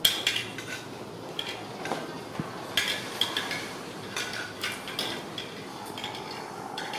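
Hard plastic toys knocking, clicking and clattering on a tile floor as a baby monkey handles them, in irregular sharp taps with a short ring after some.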